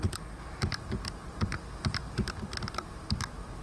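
Keys being tapped in a quick, irregular run of light clicks, a calculation being keyed in.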